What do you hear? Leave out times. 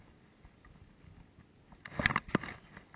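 Irregular splashes, sloshing water and knocks close to the microphone as a hooked brown trout is played and brought to hand in shallow water.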